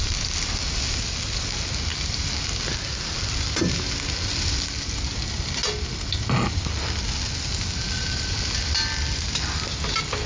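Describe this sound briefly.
Oily herb mix sizzling on a hot Cobb grill as hands rub it into a whole snapper on the rack: a steady hiss with a couple of dull thumps of handling and a few light ticks.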